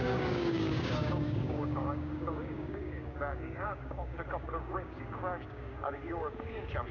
Silverstone Circuit, Towcester, United Kingdom - world endurance championship 2002 ... practice ...
fim world endurance championship 2002 ... practice ... one point stereo mic to minidisk ...